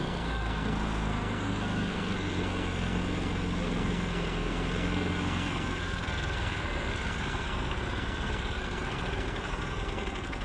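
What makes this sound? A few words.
vehicle engine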